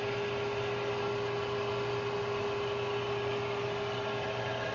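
Steady electrical hum with hiss from a neon sign transformer driving a high-voltage AC discharge through a CO2 laser tube, at about 15 kV, where the tube should run on DC.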